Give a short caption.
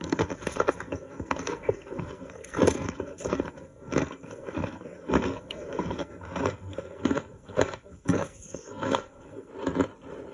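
Crisp baked starch chunks crunched and chewed, a dense run of crackling crunches, with a plastic spoon scraping through the powdery chunks in a plastic tub.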